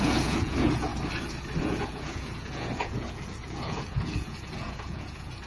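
Tractor engine running under load as it pulls a round hay baler through the field, with the baler's pickup and chamber adding an irregular knocking clatter.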